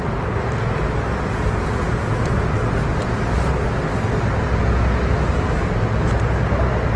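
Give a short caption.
A steady low rumble of background noise that holds level throughout, with a few faint, light clicks over it.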